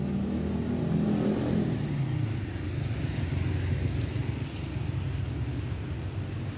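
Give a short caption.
Traffic passing on a wet street.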